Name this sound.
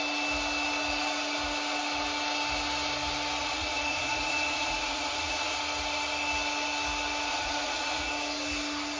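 blower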